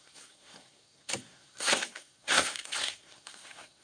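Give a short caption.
Long-handled blade chopping into a felled sago palm trunk to open its bark.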